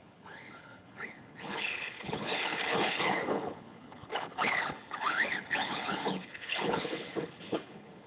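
Arrma Notorious 6S brushless RC truck driving across grass. Its electric motor whines up and down in pitch as it speeds up and passes close by, with rushing tyre and grass noise. It comes in about a second in, is loudest mid-way, and fades near the end.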